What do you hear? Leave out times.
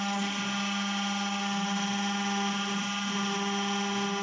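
Carvera Air desktop CNC spindle running steadily as a fine bit carves a resin workpiece on the 4th axis: a faint, steady motor whine with a low hum and several higher tones, swelling slightly now and then as the cut goes on.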